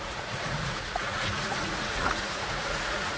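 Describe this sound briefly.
A car tyre dragged by a Belgian draft horse, scraping and rushing over wet asphalt: a steady rough noise that grows slightly louder, with a few light knocks scattered through it.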